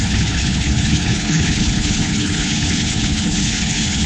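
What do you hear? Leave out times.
Cat Lexion 585R combine harvester running while harvesting corn with its 12-row corn head, with the grain-cart tractor running alongside: a steady engine and machinery drone.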